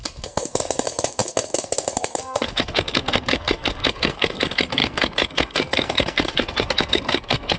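Paintball markers firing rapidly, a fast string of sharp pops many times a second, with a brief break about two and a half seconds in.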